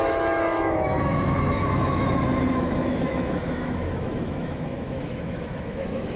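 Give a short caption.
Freight locomotive air horn sounding a chord, over the rumble of a passing train.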